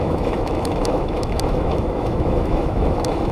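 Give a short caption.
Bicycle ridden at speed on asphalt: steady tyre rumble and wind noise, with many small scattered clicks and rattles from the bike.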